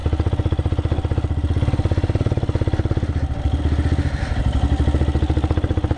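Motorcycle engine running with a rapid, even beat, its level steady throughout.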